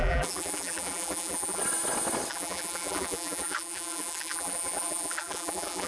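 Hard plastic parts of a new shop vac being handled and fitted together: scattered light clicks and knocks, three of them sharper.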